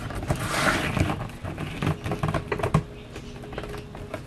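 Cereal-box cardboard being cut on a sliding paper trimmer: a scraping slide of the blade through the card about half a second in, then light taps and rustles as the card and trimmer are handled.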